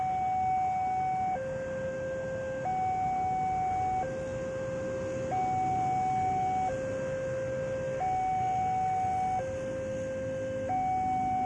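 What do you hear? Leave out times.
Railroad crossing warning alarm sounding a two-tone signal.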